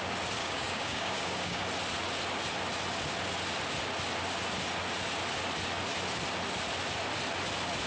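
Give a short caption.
Automatic wire nail making machine running at speed: a loud, continuous, rapid clatter with a steady low hum underneath.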